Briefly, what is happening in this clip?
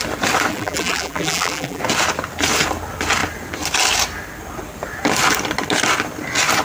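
A hand tossing and squeezing spice-coated raw tuber pieces in a plastic bowl: irregular soft crunching and rustling.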